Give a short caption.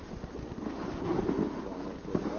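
Dog sled runners sliding over packed snow, a steady, uneven scraping noise, with wind on the microphone.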